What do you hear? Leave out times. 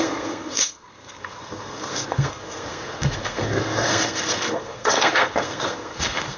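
Kershaw Cryo folding knife being handled: small clicks and rustling.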